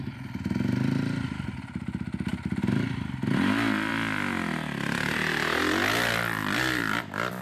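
Dirt bike engine running close by, steady at first, then revving up and down over and over from about halfway through as the throttle is worked.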